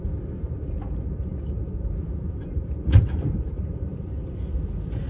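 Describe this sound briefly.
Steady low running rumble inside a moving vehicle.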